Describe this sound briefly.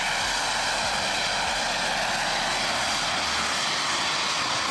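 Volonaut Airbike's compact jet turbines running in flight.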